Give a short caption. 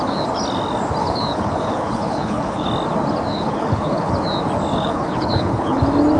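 Small birds chirping in short, scattered calls over a steady background hum.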